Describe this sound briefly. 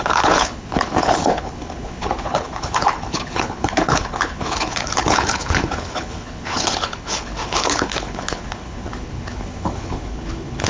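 Handling noises from unpacking a toy building-block set: a small cardboard box being opened, a clear plastic bag of pieces crinkling, and a paper instruction sheet unfolding.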